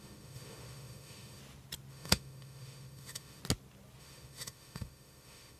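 Trading cards being handled and sorted by hand: several short, sharp clicks of card edges and stock, the loudest about two and a half seconds in, over a faint steady hum.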